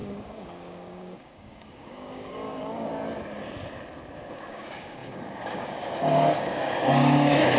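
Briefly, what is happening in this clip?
Three rally cars pass one after another at full throttle on a gravel special stage, each engine revving high and climbing in pitch, with gear changes that drop the pitch in steps, over the noise of tyres on gravel.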